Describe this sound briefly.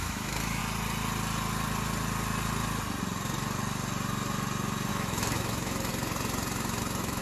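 Honda GX390 single-cylinder petrol engine running steadily, driving the hydraulics of a Krpan CV18 Mobile log splitter.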